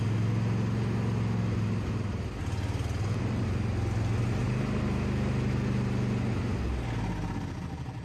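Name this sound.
lawn mower engine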